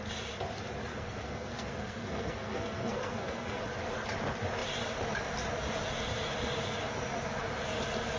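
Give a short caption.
Steady rush of wind and road noise on a racing bicycle's GoPro at speed, with patches of higher hiss and a few short clicks from the bike.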